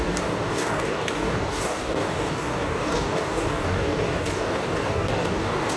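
Eating sounds up close: fingers mixing and squelching rice and fish curry, with soft chewing and lip smacks as short wet crackles over a steady background hiss. Two small sharp clicks, about two seconds in and near the end.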